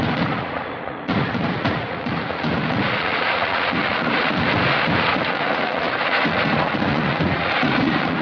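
A fireworks display: aerial shells bursting one after another with low booms. From about a second in, a dense crackle of many sharp pops runs on without a break.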